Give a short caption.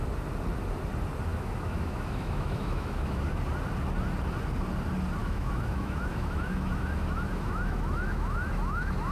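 Diesel engine of an MTT track tamping machine running with a steady low hum.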